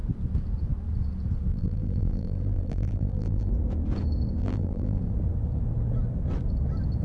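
Steady low rumble of skateboard wheels rolling on a concrete floor, with a few faint clicks scattered through it.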